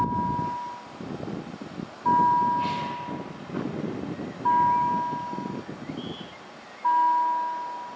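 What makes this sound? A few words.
crossing signal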